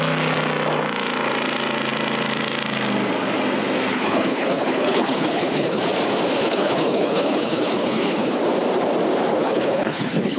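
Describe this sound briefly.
Toyota LandCruiser 70-series dual-cab ute driving through soft beach sand, its engine running and tyres churning the sand.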